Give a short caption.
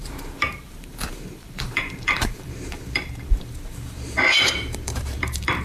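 Table knife cutting through a sandwich on a plate.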